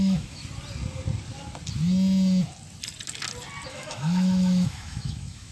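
A low, even-pitched animal call repeated at a steady pace about every two seconds, each call lasting a little over half a second. It is heard three times, with a brief patter of clicks between the second and third.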